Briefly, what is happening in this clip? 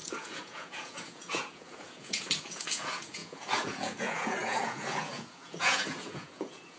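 Several dogs play-fighting: growls, panting and scuffling.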